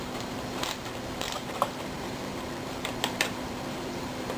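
A few light, scattered metal clicks and taps from a star-nut setting tool on threaded rod being handled and loosened to take it out of a bicycle fork's steerer tube, over a faint steady hum.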